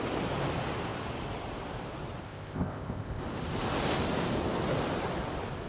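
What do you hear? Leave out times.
Sea waves breaking against coastal rocks.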